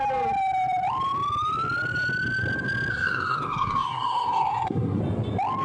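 A siren wailing: one tone that glides slowly down and up, with a jump up about a second in, a long rise and fall, a short break near the end, then another rise.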